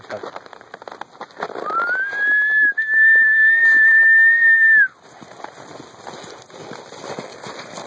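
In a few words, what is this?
horse hooves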